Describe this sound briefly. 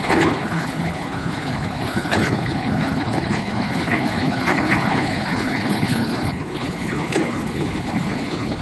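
Diesel engines of a crawler bulldozer, a dump truck and excavators working together, with occasional metallic clanks.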